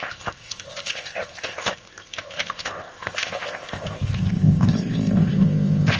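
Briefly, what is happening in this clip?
Tap water running into a plastic basin of water while clams are scrubbed together by hand, their shells clicking and knocking against each other.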